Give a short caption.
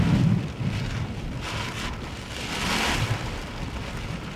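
Heavy rain on a moving car, heard inside the car: a steady wash of rain and wet-road tyre noise that swells and fades irregularly.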